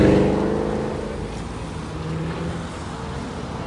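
A car passing close by: its engine note, loudest at the start, drops slightly in pitch and fades over about a second and a half. Steady street traffic noise follows.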